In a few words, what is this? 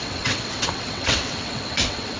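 machete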